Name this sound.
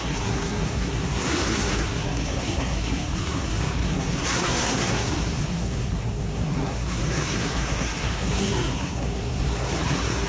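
ocean waves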